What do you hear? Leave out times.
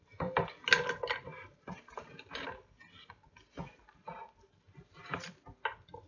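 Sliced raw onions being pushed off a wooden cutting board into a nonstick frying pan: irregular scrapes and knocks of the board against the pan, with the onion pieces rustling and dropping into the pan.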